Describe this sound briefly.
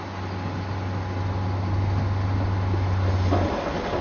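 Heavy diesel dump trucks running as their tipper beds are raised to unload dirt.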